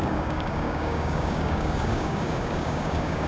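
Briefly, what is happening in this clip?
Yamaha Sniper 150's single-cylinder four-stroke engine running at a steady cruising speed, with a constant rush of wind and road noise over the microphone.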